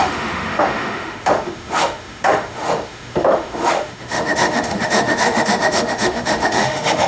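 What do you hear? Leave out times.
Hand-filing wood: separate scraping strokes that quicken, shaping a new wooden bracket to match the curve of the desk's foot.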